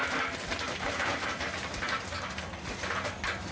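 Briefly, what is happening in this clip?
Jealous Devil Maxx charcoal briquettes poured from a paper bag into a metal fire basket, with a dense, irregular clatter of briquettes and rustling of the bag.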